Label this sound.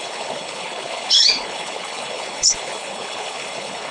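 seedeater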